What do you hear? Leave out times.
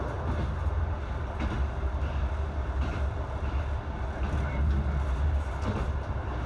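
Diesel railcar running along the line, heard from inside the cab: a steady low engine rumble with the noise of the wheels on the rails.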